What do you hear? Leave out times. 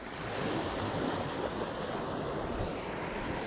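Sea waves washing in, with wind buffeting the microphone.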